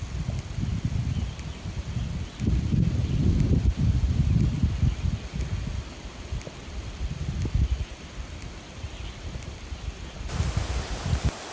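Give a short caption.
Wind buffeting the microphone outdoors.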